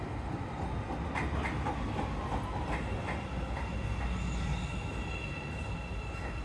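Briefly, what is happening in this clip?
A Bombardier 5000-series Chicago 'L' train pulls into an elevated station and brakes to a stop.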